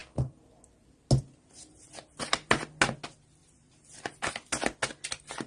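Tarot cards being handled on a cloth-covered table: irregular light clicks and taps, with one louder knock about a second in.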